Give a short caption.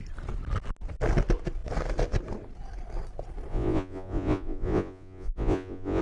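Soft frozen ice ball coated in green barley powder being bitten and chewed close to the microphone: a dense, continuous run of wet crunches and crackles as the soft ice breaks up in the mouth.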